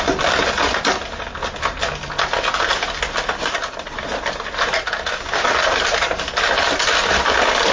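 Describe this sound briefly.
Rigid clear plastic blister tray crackling and clicking as hands untwist the wire ties and work an action figure out of it: a dense run of irregular sharp clicks and crinkles.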